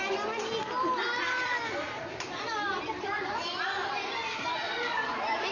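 Several children's voices chattering and calling out over one another, high-pitched and unbroken.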